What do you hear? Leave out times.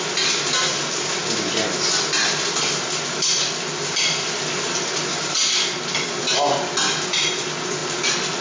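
Garlic sizzling in hot olive oil, stirred with a metal utensil that scrapes and clinks irregularly against the pan.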